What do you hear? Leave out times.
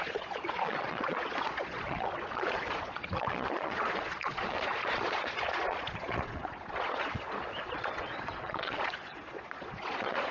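Kayak paddle strokes.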